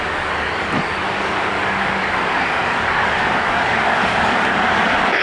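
Power-fold third-row seat motors of a 2017 Ford Explorer Limited running as the seats stow themselves at the push of a button: a steady mechanical whir that grows slightly louder, with a small click about a second in.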